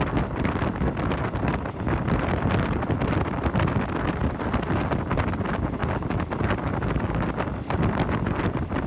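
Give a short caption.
Steady wind rushing over the microphone mixed with the running noise of a moving train, heard at an open carriage window.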